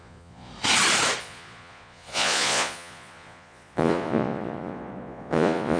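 A leftover firework going off. Two short hissing spurts come about a second and a half apart, then two sharp bangs with echoing tails, also about a second and a half apart.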